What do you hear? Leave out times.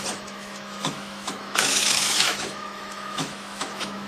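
Morsø EH electro-hydraulic mitre guillotine at work: a steady motor hum.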